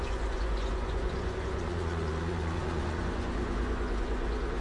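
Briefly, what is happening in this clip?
Fishing boat's engine running steadily, with a rushing hiss of water and wind over it.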